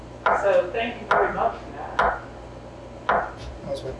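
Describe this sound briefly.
A chef's knife slicing a rope of potato gnocchi dough into pieces, the blade knocking on a wooden board with each cut.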